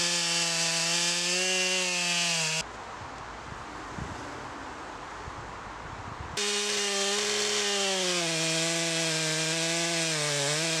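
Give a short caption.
Stihl MS661 chainsaw running at full throttle while cutting through a large beech log, its engine note steady under load and sagging in pitch as the chain bites.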